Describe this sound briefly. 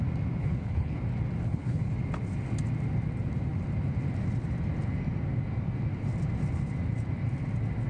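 Inside the passenger cabin of an N700-series Shinkansen running at speed: a steady low rumble of running gear and air, with a faint high whine held throughout.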